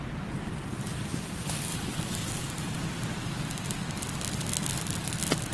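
Bacon grease sizzling under a stuffed bannock frying on a hot stone griddle: a steady hiss with fine crackling pops that get busier from about a second in.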